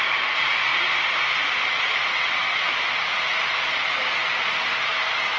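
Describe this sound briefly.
HO-scale model freight cars rolling past close by: a steady, high whirring hiss of small metal wheels on the track, easing off slightly as the train moves on.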